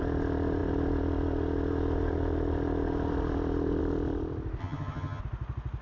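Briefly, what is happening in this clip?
Motorcycle engine running on the road. Its pitch steps up and down several times as the rider changes speed.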